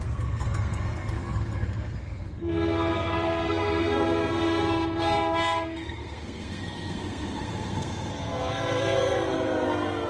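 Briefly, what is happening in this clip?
Diesel freight locomotive horns over engine and rail rumble.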